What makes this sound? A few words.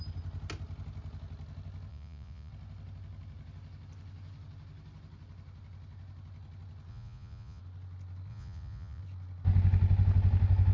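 motorcycle engine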